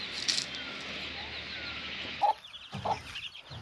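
A steady hiss with small bird chirps. About two and a half seconds in it gives way to a domestic hen clucking two or three times, in short separate calls.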